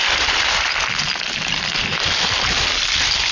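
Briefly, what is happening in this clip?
Footsteps and trekking-pole tips crunching irregularly on loose, shaly scree, over a steady low rumble.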